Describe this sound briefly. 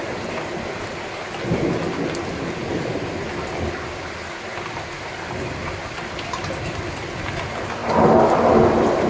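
Thunderstorm: steady rain falling.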